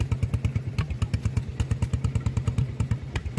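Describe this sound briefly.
1931 Hamworthy 4 hp two-stroke paraffin oil engine running steadily at speed with a fast, even exhaust beat, driving a centrifugal pump.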